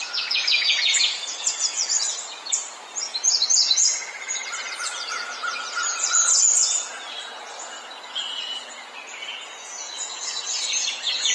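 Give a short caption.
Small birds chirping and trilling.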